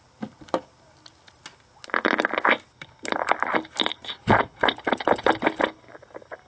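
Slime being stretched and squished by hand: a few scattered clicks, then, about two seconds in, a dense run of wet clicks and crackles lasting nearly four seconds.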